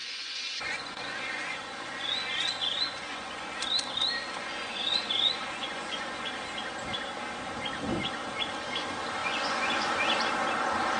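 Birds calling outdoors: a long run of short, high, rising chirps over faint background noise, starting about half a second in. A low rushing noise builds toward the end.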